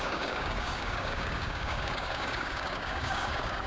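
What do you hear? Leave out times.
Sur Ron X electric dirt bike being ridden: a faint electric motor whine rising and falling with speed over a steady, rough rumbling noise.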